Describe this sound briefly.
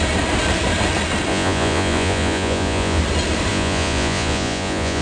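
Freight train's tank cars and covered hoppers rolling past close by.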